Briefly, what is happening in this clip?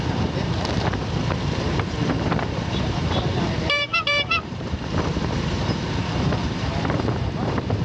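Motorcycle tricycle riding in traffic, its engine and the road noise running steadily.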